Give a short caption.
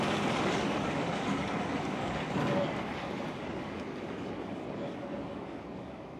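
A yellow engineering train rolling past and away, its wheels rumbling and clattering on the rails. The sound fades steadily as the last vehicle draws off.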